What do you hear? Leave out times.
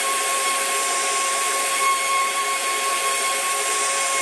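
CNC router spindle running steadily with a high whine as its small bit carves a relief pattern into a wooden panel, over a hiss of cutting.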